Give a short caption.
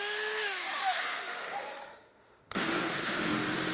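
A cordless drill whirs, its pitch rising and falling with the trigger as it bores a starting hole through the plywood.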